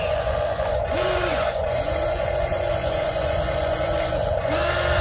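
Huina 1593 RC excavator's electric motors whirring as the arm and bucket work, with a lower motor tone that starts and stops three times: briefly about a second in, then for about two seconds, then again near the end.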